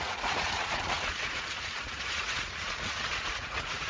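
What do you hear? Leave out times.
Steady rush of wind and running noise from a moving passenger train, heard at an open carriage window.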